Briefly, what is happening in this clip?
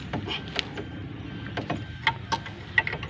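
Spanner working a bolt on a car's front wheel hub: scattered metallic clicks and taps, irregularly spaced, over a steady low hum.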